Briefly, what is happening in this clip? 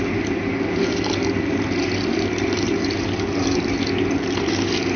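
Water poured from a jug into an aluminium pressure cooker, splashing steadily onto chicken, soaked chana dal and sliced onions.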